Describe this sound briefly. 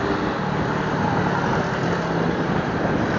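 Suzuki Smash 115 motorcycle's single-cylinder four-stroke engine running at a steady cruise, with a steady rush of road noise over it.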